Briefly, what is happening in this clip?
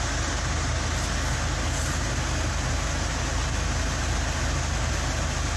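Steady low rumble and hiss of a van's cabin.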